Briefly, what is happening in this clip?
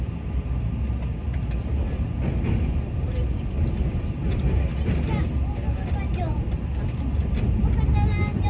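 Steady low rumble of a Keihan electric train running, heard from inside the carriage, with faint voices over it.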